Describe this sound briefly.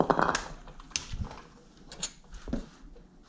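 Hand tools clicking and clanking on a car wheel's lug nuts as the wheel is refitted.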